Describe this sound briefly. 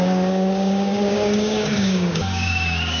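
Historic Lada Samara hatchback rally car accelerating hard.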